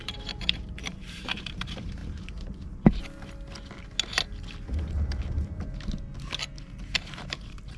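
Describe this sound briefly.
Small tools and parts being handled during bench work: scraping, crunching and clicking.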